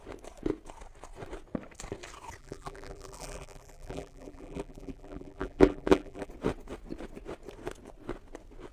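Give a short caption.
Close-miked crunching and squeaking of powdery refrozen ice being bitten and chewed, along with fingers digging into and squeezing the packed ice. A dense run of crackles throughout.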